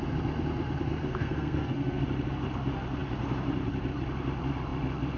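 Yamaha YZF 1000cc inline-four motorcycle engine running steadily at cruising speed, with wind rush, heard from the rider's helmet.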